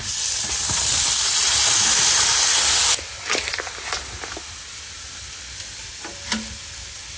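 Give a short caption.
Food sizzling in a pan.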